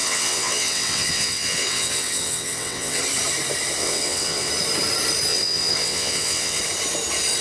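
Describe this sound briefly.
Amtrak Northeast Regional passing on a curve behind an ACS-64 electric locomotive.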